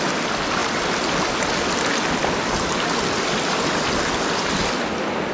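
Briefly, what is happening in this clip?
Shallow, clear river running over stones and boulders: a steady rush of water with no change.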